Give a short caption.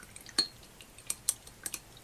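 A few faint, light clicks and taps as a paintbrush and small craft items are handled at the worktable, over a low steady room hum.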